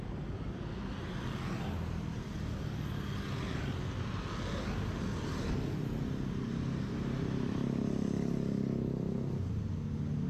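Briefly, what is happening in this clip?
An engine running steadily and loudly close by, a continuous low drone with no pauses.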